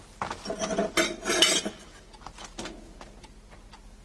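Glass wine glasses and a wine bottle clinking and rattling as they are picked up and handled, with a short ringing note, for about the first two seconds; after that only a few faint small knocks.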